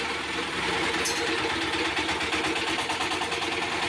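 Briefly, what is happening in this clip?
Single-cylinder stationary diesel engine of a paddy-husking machine running steadily, fuelled with home-made diesel distilled from burned waste rubber.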